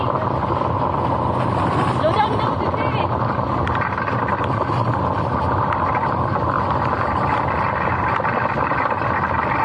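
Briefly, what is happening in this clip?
Luge-style cart rolling fast down a wet paved track: a continuous rumble of wheels on the road mixed with wind on the microphone.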